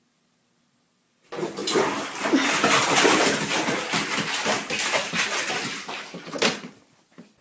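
A cat splashing and scrambling in a bathtub full of water, starting suddenly about one and a half seconds in and lasting about five seconds.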